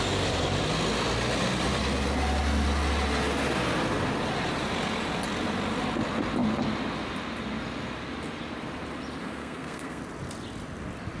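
Road traffic at a railway level crossing: a vehicle passes close with a deep rumble that peaks about two and a half seconds in, then a car's tyres knock several times over the rails around six and a half seconds in, and the traffic noise fades away.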